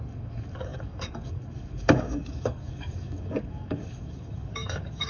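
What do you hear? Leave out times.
Scattered metallic clinks and knocks of tools and metal parts as a seized A/C compressor is worked loose from its engine mount.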